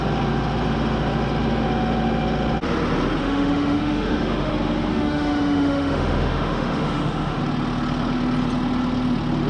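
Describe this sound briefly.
Kubota M6060 tractor's four-cylinder diesel engine running steadily while the tractor grades dirt.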